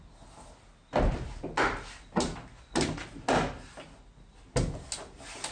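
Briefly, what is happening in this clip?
Trim piece on a Sprinter van being pressed and knocked back onto its retaining clips: a long, irregular run of knocks, clicks and thuds on the van body, some of them loud.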